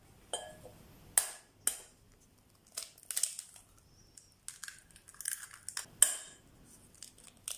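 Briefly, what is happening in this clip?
Eggs being cracked one after another into a glass mixing bowl: a scattered string of short, sharp cracks and crackles of eggshell breaking and being pulled apart, faint.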